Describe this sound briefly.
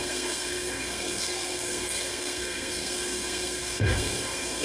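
Metal skillet and its strainer lid clanking.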